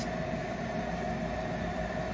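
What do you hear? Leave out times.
Spray gun of a stain-removal spotting machine hissing out a fine mist onto silk in on-and-off bursts, over the steady drone of the machine's motor.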